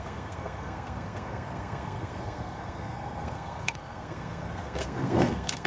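Steady hum of motor-vehicle background noise. A few sharp clicks come about three and a half seconds in, then near the end a louder cluster of clicks and rustling as a hand handles the front seat's backrest.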